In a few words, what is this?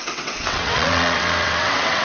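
car exhaust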